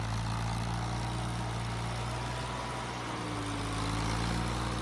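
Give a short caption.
Modified Ford 3600 tractor's engine running steadily under load while pulling a loaded trailer, its pitch shifting a little now and then.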